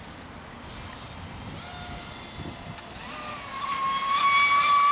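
Traxxas Spartan RC speedboat's brushless electric motor whining at full throttle on a fast pass. The high whine comes in about three seconds in, climbs briefly, then holds steady and grows louder as the boat approaches.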